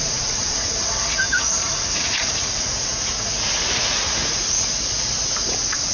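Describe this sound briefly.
Steady high-pitched drone of an insect chorus, with a few short chirps and scattered light ticks.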